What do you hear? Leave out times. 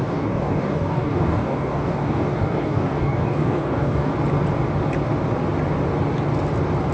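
Steady rumbling background noise of a restaurant dining room, with a low hum and a few faint light clicks.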